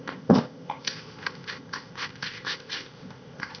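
Small metal accessories and the plastic body of an electric planer being handled and fitted together: one sharp knock about half a second in, then a run of light clicks and taps.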